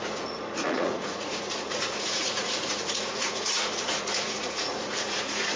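Electric centrifugal blower of a gas forge running steadily, set not too high: a steady rush of air with a low hum. A few short knocks and rustles break in, about a half and three and a half seconds in.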